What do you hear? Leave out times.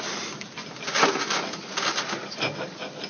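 Spherometer's metal feet scraping and clicking softly on a ground glass mirror blank as the instrument is settled and shifted by hand to read the grinding depth.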